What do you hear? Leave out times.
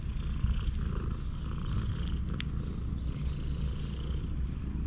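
Domestic cat purring steadily while being stroked, a low continuous rumble.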